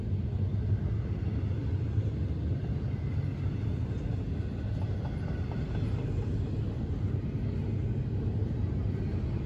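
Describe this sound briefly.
Freight cars of an intermodal train rolling past, their steel wheels running steadily on the rails.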